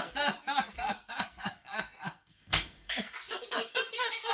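A single sharp, loud open-hand slap on a bare belly about two and a half seconds in, amid continuous laughter.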